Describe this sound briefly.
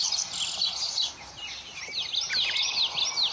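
Birds chirping in quick clusters of high calls, with soft, low clucking from foraging chickens in places and a couple of dull bumps.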